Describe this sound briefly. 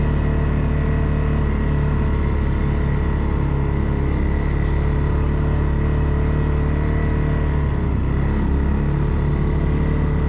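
2022 CFMOTO CForce 600 ATV's single-cylinder engine running under way, its pitch climbing slowly.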